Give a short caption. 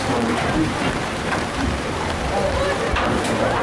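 Indistinct chatter from nearby people over a steady outdoor background.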